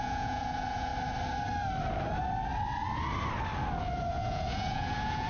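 FPV quadcopter motors whining in flight over a rushing of wind and prop wash, the pitch rising with throttle to a peak about three seconds in and then dropping back.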